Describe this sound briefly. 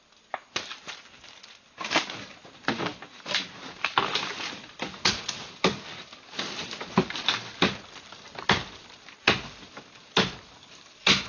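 Wood being chopped with a blade.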